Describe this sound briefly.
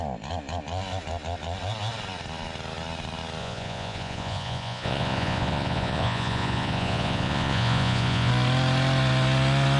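Two-stroke chainsaw idling unevenly after starting.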